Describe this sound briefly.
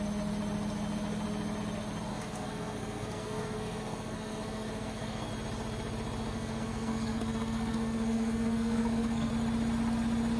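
Hotpoint WM63P washing machine spinning, a steady motor hum that rises slowly in pitch as the drum gathers speed.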